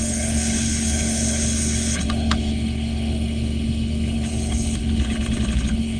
Old crashed hard drive
ambient, computer, disk, drive, fail, H1N, hard, hard-drive, hdd, machine, motor, rattle, scraping, Zoom